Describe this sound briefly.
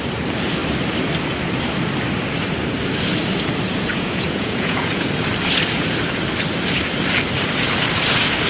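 A steady rushing noise with scattered rustles and light crunches as people push through wet maize plants and undergrowth on foot.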